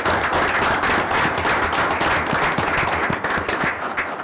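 Audience applauding in a meeting room, a dense patter of many hands clapping that thins out near the end.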